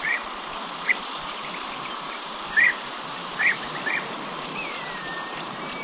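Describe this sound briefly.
Steady drone of insects with scattered short bird chirps.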